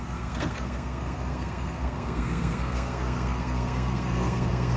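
Heavy diesel engines of a JCB backhoe loader and a combine harvester running under load as the harvester is towed out of deep mud; the engine sound swells about halfway through.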